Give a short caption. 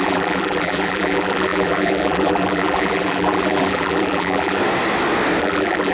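Cars and motorcycles running around the vertical wooden wall of a well-of-death arena, a loud, steady engine drone.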